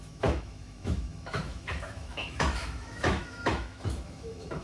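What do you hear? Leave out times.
A wooden spoon knocking and scraping against a metal cooking pot as pieces of parboiled guinea fowl meat are lifted out and moved to another pot. The knocks come at irregular intervals, about a dozen sharp ones.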